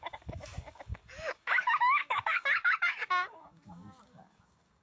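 American Akitas, a puppy and an adult, making high-pitched squealing play vocalizations while wrestling, in quick wavering runs at the start and again from about one to three seconds in, with a few soft knocks of scuffling between.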